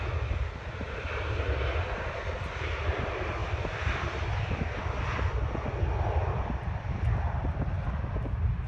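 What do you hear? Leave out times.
Jet airliner's engines running as it moves along the runway.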